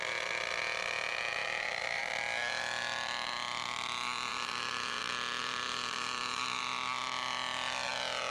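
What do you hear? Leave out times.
Radio-controlled model helicopter's small engine running at high revs with a whine.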